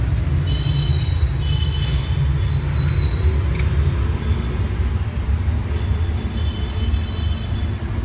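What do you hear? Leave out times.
Busy street traffic: motorbike and car engines passing close by, making a steady low rumble.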